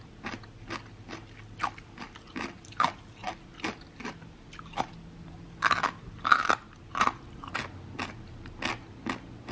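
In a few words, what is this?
chewing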